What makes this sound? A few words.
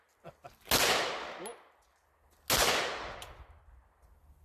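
pistol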